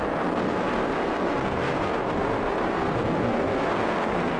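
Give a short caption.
Loud, steady rush of wind buffeting the microphone of a head-worn camera while skiing downhill, with skis running over the snow underneath.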